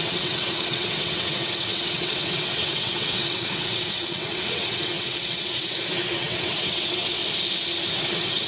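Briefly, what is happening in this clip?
Helicopter's turbine engine running steadily on the ground, a constant high whine and hiss with the rotor turning, while the helicopter sits parked on the pad.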